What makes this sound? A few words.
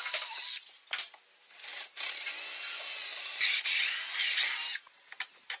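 power tool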